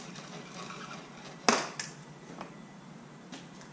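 A sharp knock about one and a half seconds in, followed by a few lighter clicks, as a fishing rod is lifted out of a PVC pipe rod holder.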